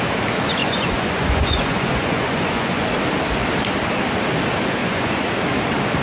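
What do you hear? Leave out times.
Steady outdoor forest ambience with a few faint, short bird chirps.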